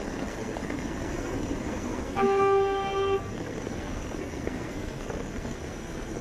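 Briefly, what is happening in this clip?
Steady rushing wind and road noise from a moving bicycle.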